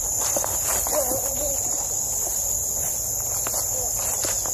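Insects in a steady, high-pitched chorus, with a few light clicks over it.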